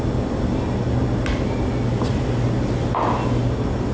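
A spoon and a plastic bowl being handled on a table: two faint light clicks, then one clear knock a little after three seconds in as the bowl is set down, over a steady low hum.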